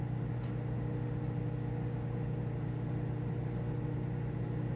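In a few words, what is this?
microwave oven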